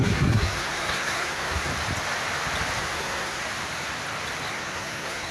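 Steady heavy storm rain, an even hiss. Gusty wind buffets low for about the first second, then drops away.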